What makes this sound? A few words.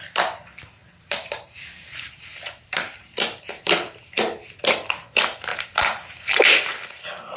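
slime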